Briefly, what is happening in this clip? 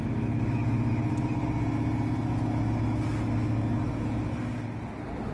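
BKM-321 trolleybuses and street traffic passing.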